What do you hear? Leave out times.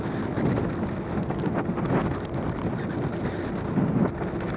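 Wind buffeting the microphone of a moving electric scooter, over a steady rumble of the wheels on the tarmac, with occasional knocks as they hit uneven patches.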